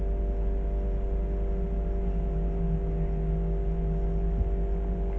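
Steady low hum with a few fixed tones over a low rumble: even room noise with no distinct sound events.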